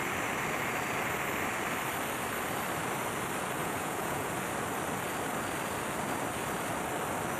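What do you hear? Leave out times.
MAN B&W auxiliary diesel generator engine running, heard as a loud, steady engine-room din.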